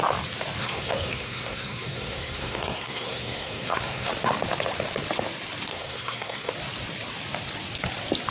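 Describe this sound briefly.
Light rain falling and dripping onto wet pavement and puddles: a steady soft hiss with many scattered drop ticks.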